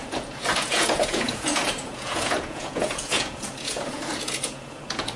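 Plastic radiator/condenser cooling fan assembly scraping and knocking against the surrounding parts as it is worked up and out of the engine bay by hand: a run of irregular scrapes and clicks, with a longer scrape about half a second in.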